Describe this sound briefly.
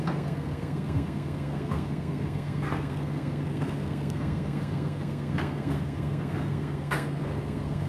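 Indesit IDC8T3 condenser tumble dryer running mid-cycle: a steady low hum from the motor and fan.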